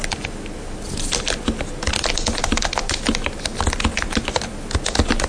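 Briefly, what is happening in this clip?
Fast continuous typing on an HHKB Professional 2 keyboard with Topre switches lubed with Krytox 205g2 and Permatex-lubed stabilizers: a dense stream of keystrokes with a few brief pauses.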